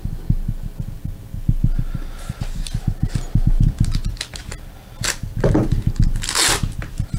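Foil wrapper of a Panini Select football card pack being handled and torn open, crinkling, with one long loud rip about six seconds in. Soft low thumps of handling run underneath.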